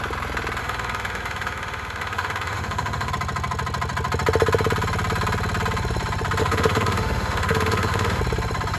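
Single-cylinder diesel engine of a walk-behind tractor running steadily, its exhaust pulses blowing into an aluminium drink can hung on a wire in front of the exhaust outlet. The exhaust note changes about two and a half seconds in and gets a little louder around halfway.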